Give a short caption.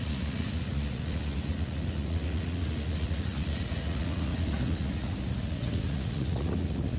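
Ford Escort Mk2 rally car engines at a sprint.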